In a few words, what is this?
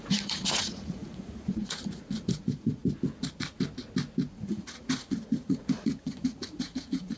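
brush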